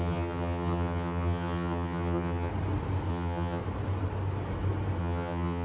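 MTR Island Line M-Train running through a tunnel, heard from inside the passenger car: a steady rumble of wheels and car body over a constant low hum.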